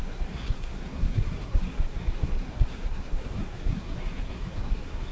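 Footsteps of a hiker walking with trekking poles down a leaf-strewn dirt trail, heard as irregular low thumps and rumble from the body-worn camera moving with each stride.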